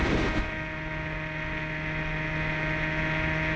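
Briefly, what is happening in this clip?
Motor and propeller of an FPV model airplane heard through its onboard microphone, over wind rush.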